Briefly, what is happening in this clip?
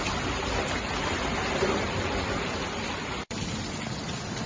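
Heavy rain pouring down, with floodwater running along the ground.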